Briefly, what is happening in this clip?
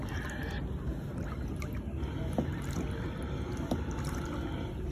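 Small splashes, drips and trickling water as a hooked fish thrashes at the surface beside a kayak's hull, over a steady low rumble of wind on the microphone.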